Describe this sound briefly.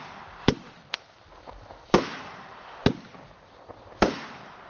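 Red Rhino 'Monkey Business' consumer firework cake firing shot after shot.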